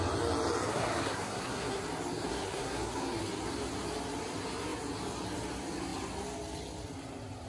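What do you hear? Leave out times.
A field of 410 sprint cars racing on a dirt oval, their V8 engines running hard at speed.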